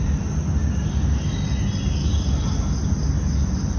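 Steady background: a constant low hum with faint, thin high chirring of insects such as crickets.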